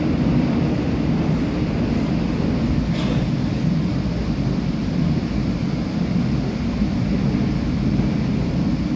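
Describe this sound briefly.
Interior of a Korail Line 3 subway car, a new Woojin-built IGBT-inverter electric train, running at speed: a steady, loud rumble of wheels on rail and running gear.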